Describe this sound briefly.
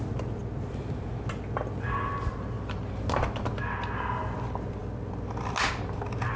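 Food-prep handling at a countertop: scattered sharp clicks and taps of small pieces of chopped carrot, pepper and apple being picked from plastic containers and dropped into stainless steel bowls, with soft rustling between them.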